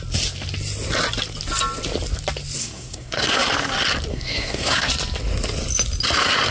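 Hard clinks and knocks of tools and bricks during masonry work, with two longer rough scrapes about three and five and a half seconds in, like a trowel or shovel working mortar.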